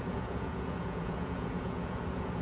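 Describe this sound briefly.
Steady hum of workshop machinery with a thin, high-pitched whine over it, unchanging throughout.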